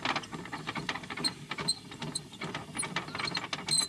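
Irregular metallic clicking and rattling of camping gear being handled and packed away, with a ratchet-like quality.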